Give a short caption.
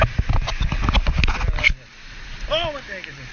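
Water splashing and sloshing around a person wading and swimming through a shallow canal, with water running over a low weir, and heavy rumbling surges where the water hits the camera's microphone.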